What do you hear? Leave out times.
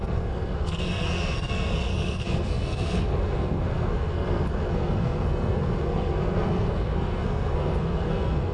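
Steady wind buffeting on the microphone of a bike-mounted camera, mixed with low road rumble from riding along a lane. Several short high-pitched tones come and go during the ride.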